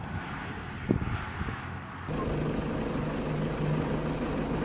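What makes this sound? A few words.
vehicle engine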